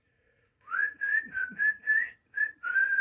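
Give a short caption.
A person whistling a tune.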